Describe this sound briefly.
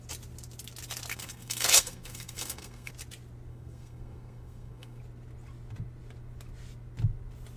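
Trading cards being flipped through and handled by hand: soft slides and small clicks of card stock.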